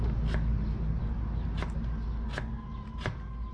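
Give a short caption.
Knife chopping a root on a round wooden chopping block.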